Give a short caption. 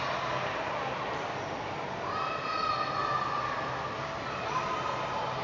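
Background hubbub of a busy indoor play hall: many children's and adults' voices chattering at a distance.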